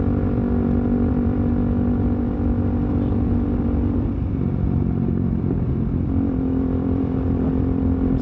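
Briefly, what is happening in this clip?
Motorcycle engine running steadily at cruising speed.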